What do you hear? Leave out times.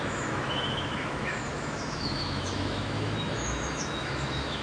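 Small songbirds chirping in short, scattered calls over a steady hum of distant city noise.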